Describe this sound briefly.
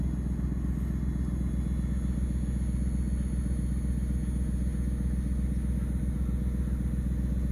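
Steady low mechanical drone of a motor running.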